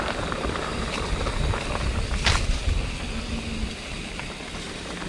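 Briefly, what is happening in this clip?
Mountain bike riding down a dirt and rock trail: tyres rolling over the ground with a steady rumble, and the bike rattling with scattered sharp clicks and knocks.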